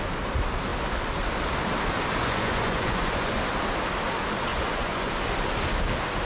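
North Sea surf breaking and washing up a flat sandy beach: a steady hiss of waves. Wind gusts buffet the microphone with a low rumble just at the start and again near the end.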